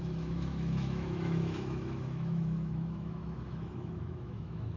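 A steady low mechanical hum, like an engine or motor running, swelling slightly a couple of times.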